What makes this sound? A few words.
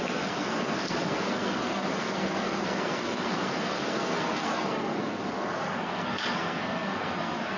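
microphone noise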